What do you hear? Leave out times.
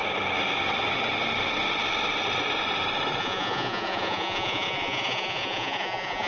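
Radio-controlled scale model trucks driving, a steady mechanical whine and hum.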